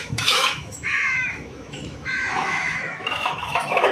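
Two short animal calls, one about a second in and a longer one about two seconds in, after a brief clatter at the start.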